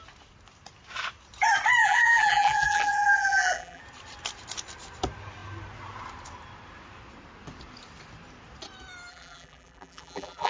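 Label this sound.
rooster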